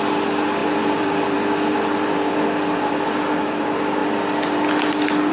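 Samsung front-loading washing machine running on rubber anti-vibration feet: a steady hum with a few held tones, and a few faint clicks about four and a half seconds in.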